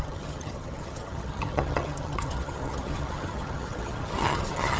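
A silicone spatula spreading thick cake batter in a glass baking dish: soft scraping and squishing, with a few light clicks against the glass, over a steady low hum.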